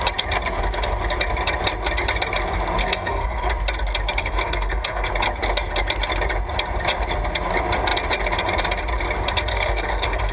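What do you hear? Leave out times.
Off-road race vehicle driving hard over a rough dirt track: the engine runs steadily under power, with constant rattling and jolting from the body and suspension over the bumps.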